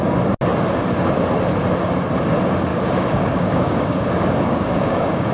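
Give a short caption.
Steady mechanical rumble with a haze of noise.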